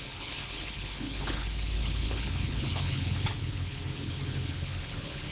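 Ground beef sizzling in hot olive oil with onion and garlic in a wok, a steady frying hiss, while a wooden spatula stirs and breaks up the meat with light scrapes against the pan.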